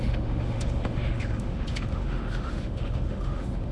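Chewing with small clicks and rustles of fast food and its packaging being handled, over a steady low hum inside a car.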